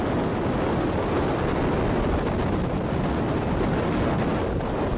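Strong wind buffeting the microphone in a steady, loud rush. The wash of choppy water lies under it, on a sailing ship running before a brisk 20–30 knot wind.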